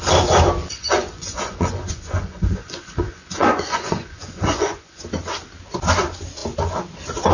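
Hands kneading a stiff flour dough in a glass bowl: faint, irregular squishing and rubbing strokes, with two louder knocks, one about three seconds in and one near the end.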